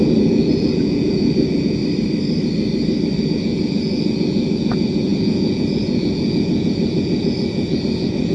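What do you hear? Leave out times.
Low, drawn-out droning hum of the kind passed around as unexplained 'strange sounds' heard in the sky.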